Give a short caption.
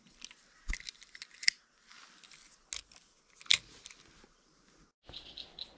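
Hand-handling noise close to the microphone: a few sharp clicks and knocks as bread bait is worked onto a small hook and a spinning rod and reel are handled.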